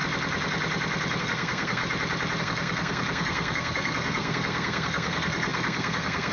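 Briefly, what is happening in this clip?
Small tour boat's engine running steadily with a fast, even beat.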